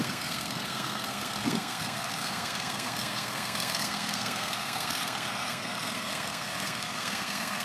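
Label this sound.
tractor engine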